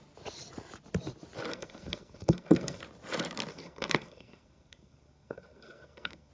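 Handling noise: irregular rustles and knocks as a phone camera is moved and set down on a table among markers and a fabric pencil pouch. The loudest knock comes about two and a half seconds in, and the sounds thin out to a few faint ticks over the last few seconds.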